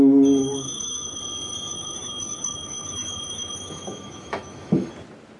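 A bell struck once at the elevation of the consecrated host, ringing with a clear, high tone that fades slowly. Two light knocks come near the end.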